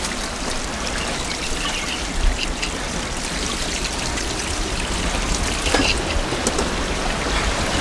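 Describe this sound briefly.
Footsteps and scrambling over loose rocks on a steep trail, with a few sharp clicks of stones, and the climber breathing hard from the effort.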